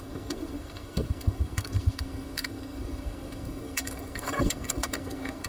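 A metal-cased automatic voltage regulator being handled: low knocks and thumps as the box is tipped over, then several sharp clicks and clacks of metal on metal, over a steady low hum.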